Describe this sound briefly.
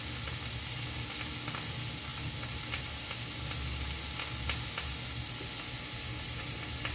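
Steady sizzle of food frying in a covered stainless pan.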